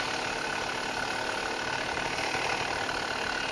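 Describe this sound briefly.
Tomos Bullet moped's small two-stroke single-cylinder engine running at low speed as it rides along.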